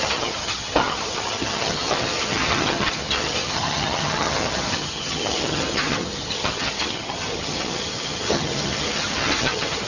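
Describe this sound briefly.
Automatic carton case-packing machine running: a loud, steady hiss with scattered clacks and knocks from its moving parts.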